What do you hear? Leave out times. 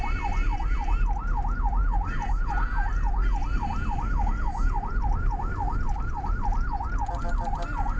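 Ambulance siren in fast yelp mode.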